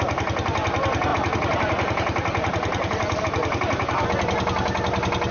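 An engine running steadily with a rapid, even beat of about a dozen pulses a second.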